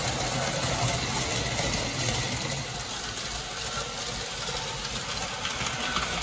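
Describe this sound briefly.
Marx 999 O-27 toy steam train set running on three-rail tinplate track: a steady electric-motor hum with the noise of the wheels on the rails.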